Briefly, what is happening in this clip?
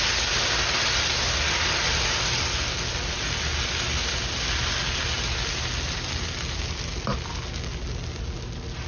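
Dosa batter sizzling as it is ladled onto a hot iron tawa.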